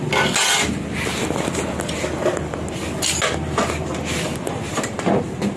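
Aluminium window profiles knocking and rubbing as an interlock strip is handled and offered up to a sliding-window sash: a few separate light clacks, one about half a second in and more near the middle and end.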